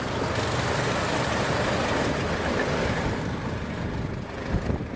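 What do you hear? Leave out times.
Electric locomotive 'Sarah Siddons' hauling coaches past at speed, wheels clattering on the rails with a brief high wheel squeal.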